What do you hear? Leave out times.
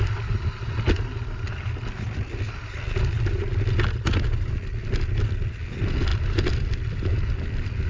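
Mountain bike riding a rocky, loose singletrack: tyres crunching over gravel and stones, with frequent sharp knocks and rattles from the bike as it hits rocks. Heavy wind rumble on the camera microphone runs underneath.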